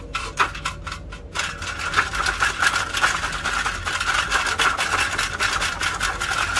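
Paintbrush scrubbing dust out of the sheet-metal base and spring mechanism of a mechanical bathroom scale. There are a few separate strokes at first, then from about a second and a half in a fast, continuous scrubbing of bristles on metal.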